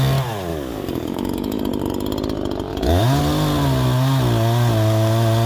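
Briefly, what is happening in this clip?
Neo-Tec NH843 two-stroke chainsaw cutting through logs at full throttle.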